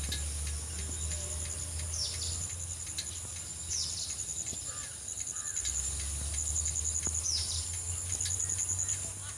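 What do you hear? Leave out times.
Rural outdoor ambience: a steady, high, pulsing insect drone.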